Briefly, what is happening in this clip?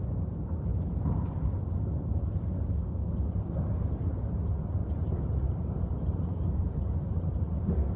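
Rotating aircraft-hangar carousel turntable running: a steady low rumble, with a few faint clicks.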